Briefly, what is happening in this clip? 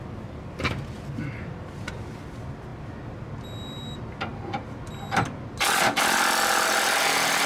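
Cordless impact wrench hammering the bolt of a pitman arm puller tight, forcing the pitman arm off the steering gear's shaft. A few knocks and clicks as the tool is set on.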